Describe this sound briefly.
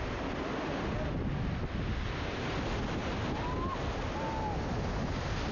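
Rushing whitewater churning around a paddled raft, with heavy wind buffeting the microphone.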